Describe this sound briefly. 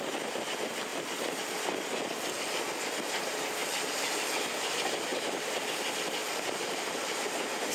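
Steady running noise of a train's wheels on the rails, heard from inside a passenger coach of a steam-hauled train.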